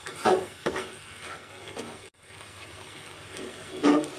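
Metal spatula scraping and stirring sliced onions and chillies around an aluminium wok over a faint frying sizzle, with louder scrapes about half a second in, just after, and again near the end. The sound cuts out for an instant in the middle.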